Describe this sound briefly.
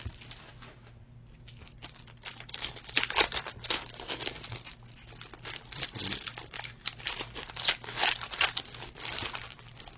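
Foil wrappers of 2019 Donruss Optic football card packs being torn open and crumpled by hand, in irregular bursts of crackling.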